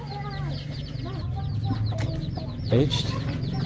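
Chickens clucking around the yard, with many rapid high cheeps from chicks over a steady low hum.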